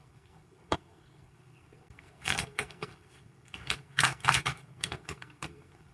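Light clicks and taps from a spatula, steel mixing bowl and parchment-lined baking tin as brownie batter is scraped into the tin and the tin is handled. One click about half a second in, then two irregular clusters of taps around three and five seconds, the second the louder.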